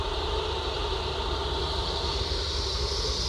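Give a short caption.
Storm wind noise: a rushing hiss that swells and fades slowly with the gusts over a low rumble, with a faint steady tone throughout.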